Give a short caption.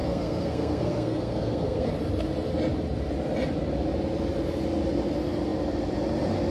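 Steady drone of running engines, holding an even pitch with no revving.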